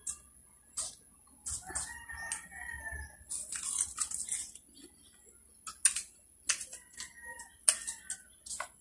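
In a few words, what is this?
eating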